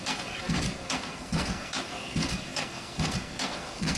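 Piling rig driving a pile, heavy blows repeating steadily at about two and a half a second.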